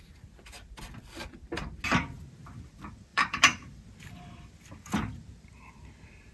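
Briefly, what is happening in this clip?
Pine log being shifted by hand on the steel bed of a Wood-Mizer LX55 portable sawmill: a few scattered knocks and clunks.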